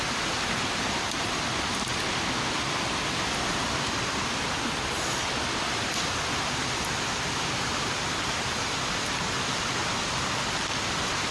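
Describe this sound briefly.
Steady rushing of a waterfall's falling water.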